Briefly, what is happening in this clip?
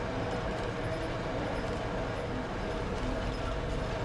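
Narrow-gauge steam train of the Frisco Silver Dollar Line.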